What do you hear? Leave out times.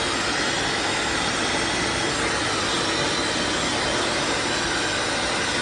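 Handheld hair dryer blowing steadily on one setting, a continuous airy rush with a faint high whine.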